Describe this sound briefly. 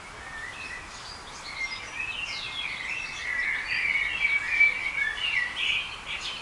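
Garden birds singing and chirping, many short calls overlapping almost without pause over a steady background hiss, louder in a few bursts.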